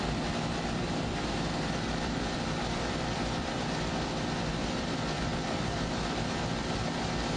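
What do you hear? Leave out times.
Carrier Gemini heat pump outdoor unit running, its two three-bladed condenser fans blowing air. The sound is a steady rush of air over a steady hum made up of several tones.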